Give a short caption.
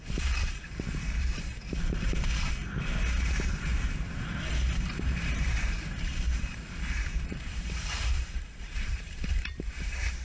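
Skis scraping and chattering over firm, bumpy snow on a fast descent, with wind buffeting the camera's microphone and a few sharp knocks as the skis hit bumps.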